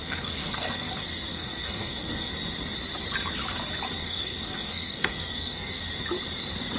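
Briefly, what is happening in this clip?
Water trickling steadily, with faint scattered crackles and a steady high-pitched tone over it, where flames burn on the water's surface.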